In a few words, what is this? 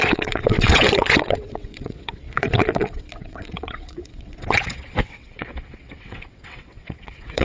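water splashing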